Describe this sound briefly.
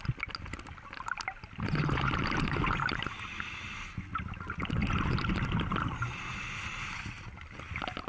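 A scuba diver breathing through a regulator underwater.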